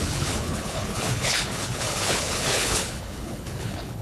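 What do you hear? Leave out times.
Hand work with hard, metal-sounding parts.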